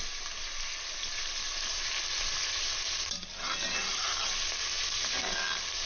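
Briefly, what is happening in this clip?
Diced onions sizzling in oil in a cast-iron Dutch oven.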